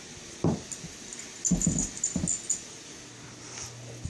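Siberian husky vocalizing while excited during play: one sharp bark-like yip about half a second in, then a few short low woofs around two seconds in.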